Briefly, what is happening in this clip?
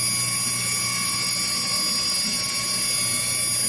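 Air assist pump and exhaust fan running steadily with a loud hiss and hum while the xTool D1 Pro 40 W diode laser cuts a job, its head's stepper motors adding high whining tones that come and go as it moves.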